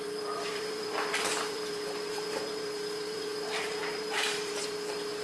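Pages of a picture book being turned by hand: two short paper rustles, about a second in and again near the end, over a steady hum.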